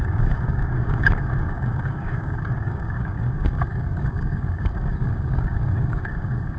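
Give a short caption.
Steady, muffled rush of wind and tyre noise from a bicycle riding on a wet road, with a few faint clicks.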